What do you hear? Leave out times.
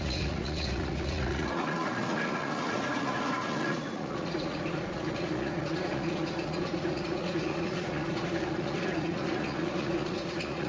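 Rubber mixing mill running with steel rollers working silicone rubber compound: a steady mechanical clatter and rattle of the drive and rollers. The noise changes abruptly a few times.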